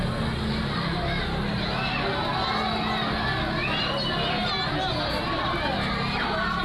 南寮村, Lüdao Township - walking in the Street
walking in the Street, Halloween festival parade